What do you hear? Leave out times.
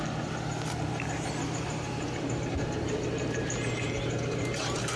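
Steady low mechanical hum over a soft, even wash of noise, with a few faint clicks and taps.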